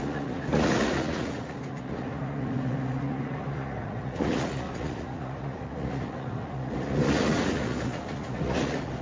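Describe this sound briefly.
Inside a moving city bus: a steady engine hum and road noise, with tones that shift in pitch a few times as the bus changes speed.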